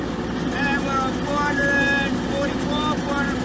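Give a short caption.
Telestack radial stacker running with its conveyor: a steady machine hum with a constant low tone.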